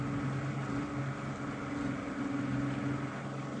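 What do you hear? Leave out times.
Evinrude outboard motor running at a steady speed while the boat is underway, a constant hum over the rush of water and wind.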